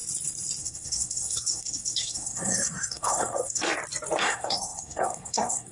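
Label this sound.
sizzling ghee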